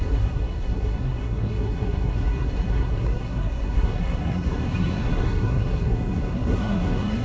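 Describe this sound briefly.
Motorcycle engine running under way with steady rumble and wind noise, its pitch shifting with speed.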